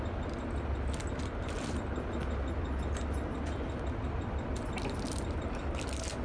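Scattered light jingles and clinks of a baby's silver anklets and bangles as the baby moves and plays, a few at a time, over a steady background hiss and low hum.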